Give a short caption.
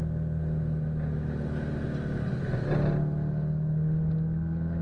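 Subaru Impreza WRX STI's turbocharged flat-four running through an A.R.T. titanium aftermarket exhaust while the car is driven, a steady deep drone muffled by the camera's waterproof case.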